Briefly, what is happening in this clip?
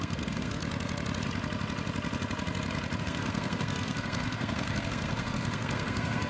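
Single-cylinder diesel engine of a Kubota two-wheel walking tractor running steadily as it works through a muddy paddy field.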